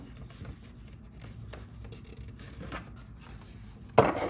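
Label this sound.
cardstock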